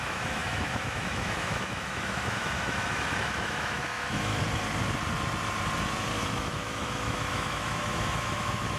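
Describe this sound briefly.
Motorcycle engine running while riding, with wind and road noise.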